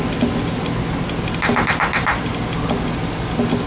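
Push button of an XMAX Carty cartridge vape battery clicked quickly about five times, a little over one and a half seconds in, to change its voltage setting.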